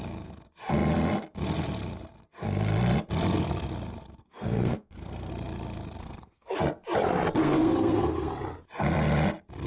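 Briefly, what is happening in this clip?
Big cats roaring and growling in short, repeated bursts.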